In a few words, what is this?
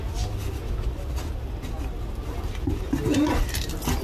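flower handling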